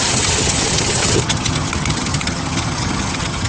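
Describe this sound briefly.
Marinated lamb sizzling on a wire grill over fire-pit coals, with the embers crackling lightly.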